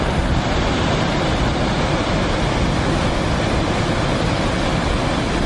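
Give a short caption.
Whitewater rushing through a steep, rocky creek drop.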